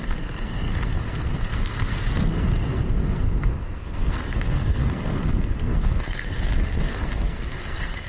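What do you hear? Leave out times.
Wind buffeting the microphone, with clicks and knocks from a small gas canister stove and frying pan being handled as a steak is laid in the pan and seasoned.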